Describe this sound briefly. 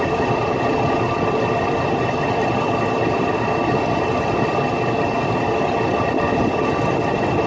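A fishing boat's engine running steadily, an even drone with a thin, steady high whine over it.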